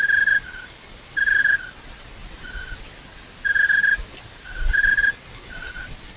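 A high two-note whistle repeating about once a second, each a longer higher note followed by a shorter, slightly lower one, over a low rumble.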